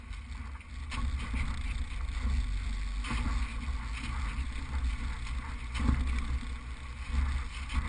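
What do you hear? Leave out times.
Suzuki four-wheel drive driving on sand, a steady low engine and road rumble with wind buffeting the microphone.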